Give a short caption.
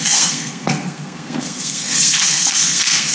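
Hand-twisted salt and pepper grinders crackling over a cast-iron camp oven, a fast gritty run of clicks.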